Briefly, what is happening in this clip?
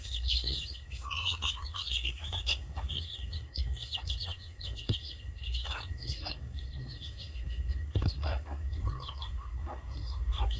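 A flock of young chickens peeping almost nonstop in short high chirps, with a hen's short clucks now and then.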